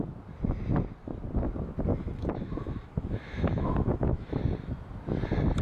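Wind buffeting the camera's microphone, gusting unevenly.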